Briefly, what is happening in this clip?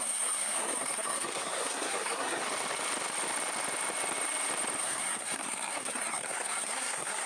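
Helicopter noise heard from on board: a steady, loud rushing of engine and rotors with a thin, steady high whine over it.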